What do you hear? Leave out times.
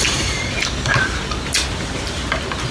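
Scattered light clicks and clinks of a plastic ladle and spoons against a glass serving dish and plates as soup is being served, a handful of sharp taps at irregular intervals.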